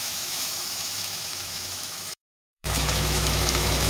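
Brinjal slices sizzling as they fry in oil in a kadai, a steady hiss. It cuts out for about half a second in the middle, then carries on.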